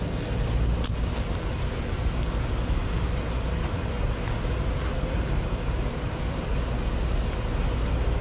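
Steady low outdoor rumble, with one sharp click about a second in.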